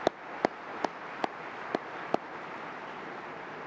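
Audience applause, with six sharp hand claps close to the microphone, about two and a half per second, that stop a little past halfway.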